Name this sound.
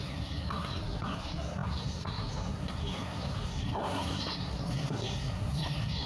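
knocks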